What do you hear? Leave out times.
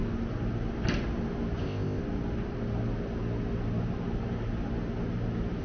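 Electric commuter train standing at the platform, the steady hum of its onboard equipment holding even low tones.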